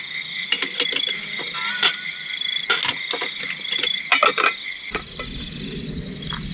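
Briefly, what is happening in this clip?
A steady chorus of calling insects.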